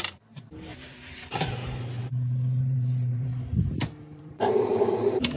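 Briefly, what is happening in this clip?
Kitchen handling sounds.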